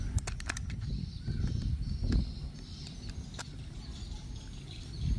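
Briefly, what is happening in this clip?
Small hard-plastic clicks and taps as a toy train's battery motor unit is handled, fitted into its plastic body and worked on with a small screwdriver.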